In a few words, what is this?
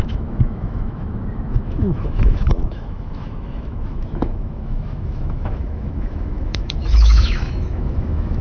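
bicycle ride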